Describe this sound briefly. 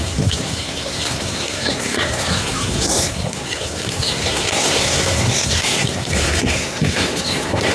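Water trickling and dribbling off the edge of a tilted steel plate of rice as it is drained.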